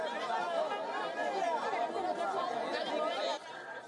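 Several people talking over one another in a close crowd, a steady chatter of overlapping voices that drops in level shortly before the end.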